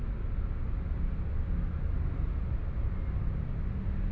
XinShou Park, Taipei City - Sitting in the park
Sitting in the park, Environmental sounds, Motorcycle sound, Traffic Sound, Binaural recordings, Zoom H4n+ Soundman OKM II
6 February, 18:13